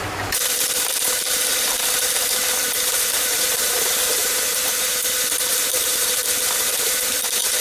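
Screwdriver driving small screws into a plastic fan housing and hands handling the wire grille: scattered light clicks and ticks over a faint steady hum.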